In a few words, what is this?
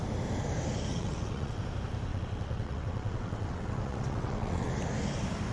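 motorcycle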